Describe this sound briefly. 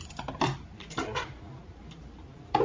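Ignition coil wiring connectors being handled on top of a VW 1.4L turbo engine: a string of short, sharp clicks and clatters.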